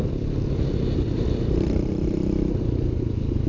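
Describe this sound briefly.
Pit bike's small single-cylinder engine running under throttle as the bike is ridden, its pitch rising and falling with the revs.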